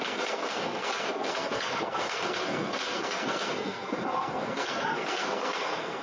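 Steady rattling and clattering from an overhead crane hoist lifting a CNC router on straps, with a dense run of small knocks and clicks.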